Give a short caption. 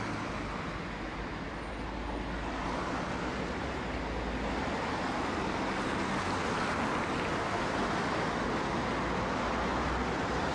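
City street traffic: vehicles passing close by in a loud, steady wash of road noise.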